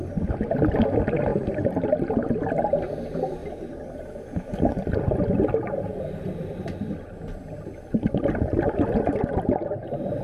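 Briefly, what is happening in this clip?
Scuba divers' breathing heard underwater.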